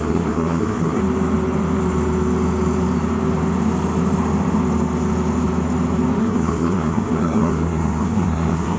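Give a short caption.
Tata Hitachi Zaxis 220LC excavator's diesel engine running steadily and loud, close by, with a constant hum and a steady whine.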